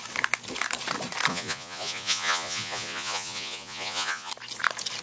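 Puppies crunching dry kibble from a bowl: a quick, irregular run of small crunching clicks.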